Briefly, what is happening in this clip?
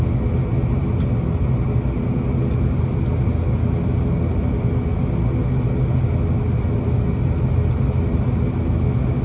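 Turboprop engines and propellers of an ATR 72-600 droning steadily while the aircraft taxis, heard inside the passenger cabin: a low propeller hum with a steady high whine above it.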